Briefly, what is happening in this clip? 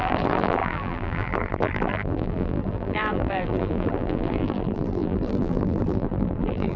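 Strong wind buffeting the microphone aboard a sailing yacht, a steady loud rumble with the rush of wind and sea.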